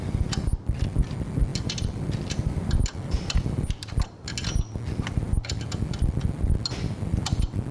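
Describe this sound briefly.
Ratcheting wrench clicking in quick, irregular strokes as it backs a double-nutted intake manifold stud out, metal ticking on metal throughout.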